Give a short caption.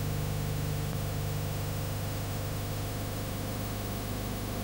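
Steady electrical hum, several fixed tones at once, under an even hiss: the background noise of a silent film's transfer, with no recorded sound of the scene.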